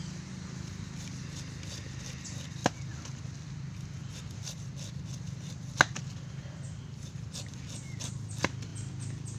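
Large kitchen knife slicing the rind off a whole pineapple, with three sharp knocks as the blade comes down on the wooden block under the fruit, the loudest about six seconds in. A steady low hum underlies it.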